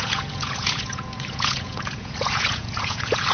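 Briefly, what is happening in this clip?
Hands groping and sloshing through shallow muddy water: an irregular run of wet splashes and squelches, over a steady low rumble.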